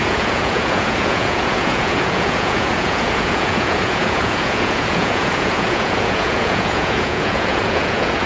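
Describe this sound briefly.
Shallow stream water running over rocks in a small waterfall: a steady, unbroken rush of water.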